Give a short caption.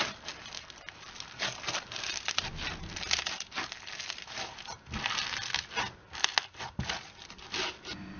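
Crunchy slime loaded with Bingsu beads being kneaded and squeezed by hand.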